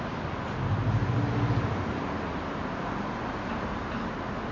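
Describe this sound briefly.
Steady background traffic noise with faint voices.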